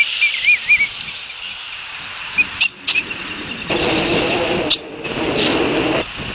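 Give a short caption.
Birds calling outdoors.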